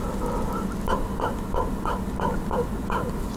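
ASMR mouth sounds made into cupped hands close to the microphone: soft breathing for the first second, then seven sharp clicks about three a second.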